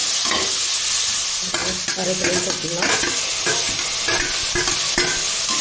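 Chopped onions and tomatoes sizzling in oil in an aluminium pressure cooker while a perforated metal ladle stirs them, its repeated scrapes and knocks against the pot laid over a steady frying hiss.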